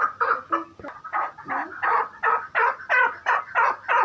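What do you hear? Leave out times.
Chukar partridge calling.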